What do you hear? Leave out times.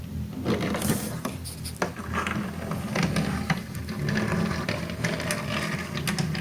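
Small die-cast toy vehicles being handled and rolled across a floor: scattered clicks and scrapes of plastic and metal.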